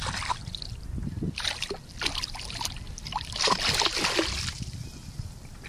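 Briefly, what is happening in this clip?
A hooked trout thrashing and splashing at the surface beside the boat, in several bursts of splashing.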